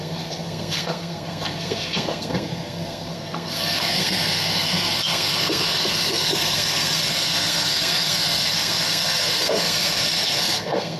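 Kitchen tap turned on about three and a half seconds in, running steadily for about seven seconds and then shut off just before the end, to rinse cucumbers. Before it come a few light clicks and knocks of vegetables and utensils being handled.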